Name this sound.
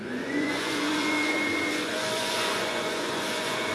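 shop vacuum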